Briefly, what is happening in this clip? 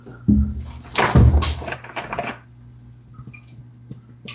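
Rustling and a few sharp knocks and clatters as items are handled and taken out of a kitchen cabinet.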